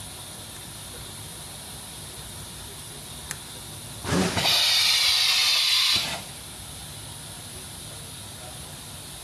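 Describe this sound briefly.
Milltronics RH20 CNC vertical mill running a program in auto with a steady low hum.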